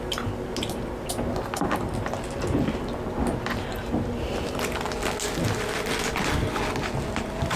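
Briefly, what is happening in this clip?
Fried pizza being picked apart by hand: soft crackles and squishes from the crust and toppings, with light paper rustles and scattered small clicks.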